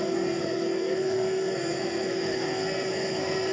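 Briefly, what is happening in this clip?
Airbus A330 airliner's twin jet engines at low thrust, a steady whine over a rushing hiss, as the aircraft taxis and turns onto the runway before its takeoff roll.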